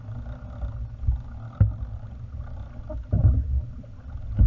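Water slapping and gurgling against a pedal kayak's hull on open sea, with wind buffeting the camera microphone as a heavy, steady rumble. A few sharp thumps stand out, about two seconds in, past the middle, and near the end.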